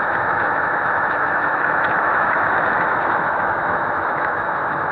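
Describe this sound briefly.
Steady wind and road noise rushing over the microphone of a Honda CBF250 motorcycle being ridden at speed on the open road.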